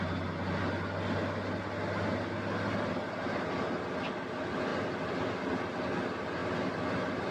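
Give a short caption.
Diesel engine of an XCMG mobile crane running steadily.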